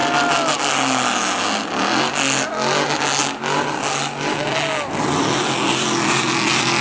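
Loud truck engine running and revving, its pitch climbing about four and a half seconds in.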